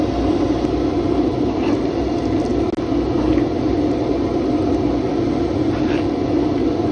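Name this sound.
boiling jam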